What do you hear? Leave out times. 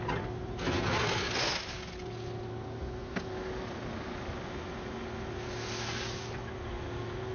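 Excavator engine running steadily at one pitch, with bursts of scraping and rattling.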